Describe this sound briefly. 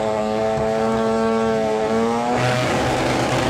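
Rear-wheel-drive import drag cars on the starting line, engines held at high, steady revs.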